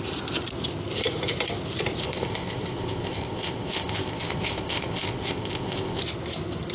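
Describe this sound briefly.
Light metallic clicks and clinks as a brake caliper piston compression tool and an old brake pad are handled and fitted against a disc brake caliper.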